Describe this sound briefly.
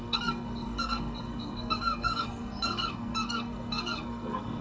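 Rubber squeaky dog toy squeaking over and over as a small dog chews it, in quick runs of short squeaks.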